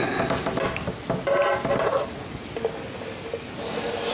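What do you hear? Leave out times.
Chalk scraping along a wooden ruler on a chalkboard, drawing straight lines in several separate strokes, with a few sharp knocks as the ruler is set against the board between strokes.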